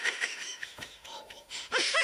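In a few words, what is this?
laughter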